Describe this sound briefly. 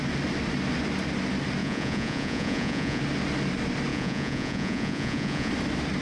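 Steady cabin noise inside a taxiing Boeing 787-8: its Rolls-Royce Trent 1000 engines running at taxi idle, with a low hum under a broad hiss.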